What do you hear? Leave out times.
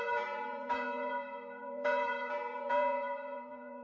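A peal of four hand-rung church bells, the largest tuned to A (La3): about ten unevenly spaced strikes from different bells, each ringing on over the next, with the big bell's low tone humming underneath.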